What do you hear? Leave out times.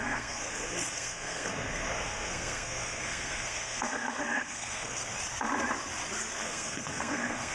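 Several 1/8-scale RC buggy nitro engines running together as the cars lap the track to warm up, a steady high-pitched drone.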